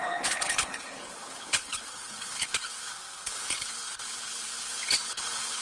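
Soundtrack effects: a faint wavering, buzzing scratchiness with sharp clicks and taps scattered irregularly through it.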